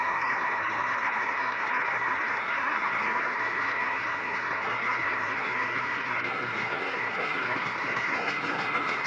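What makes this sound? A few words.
train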